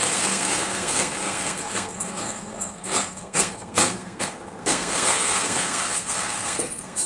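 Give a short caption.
Rustling and crackling of greens and a plastic bag being handled at the kitchen counter.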